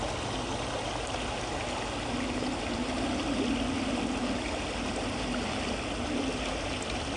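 Shallow river water running steadily over a rocky bed. A low, steady hum joins about two seconds in.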